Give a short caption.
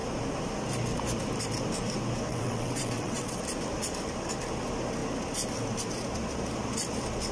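Scissors snipping through a paper circle to cut it into a spiral: faint, irregular snips.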